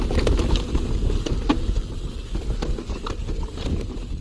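Santa Cruz mountain bike rolling down a rocky dirt track: a steady rumble of tyres over stones with scattered clicks and rattles from the bike, growing quieter toward the end.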